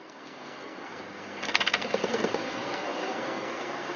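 Ford Ranger's swapped-in 2.5-litre four-cylinder engine, heard from inside the cab, idling and then pulling away from a stop under light throttle. A quick run of rattly pulses comes midway for about a second.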